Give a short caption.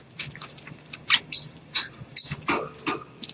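Caged parrotlets, a clutch of chicks and an adult, giving short, high chirps and squeaks at irregular intervals, a few of them louder, over a faint low hum.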